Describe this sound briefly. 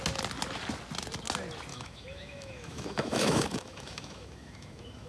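Footsteps pushing through forest undergrowth.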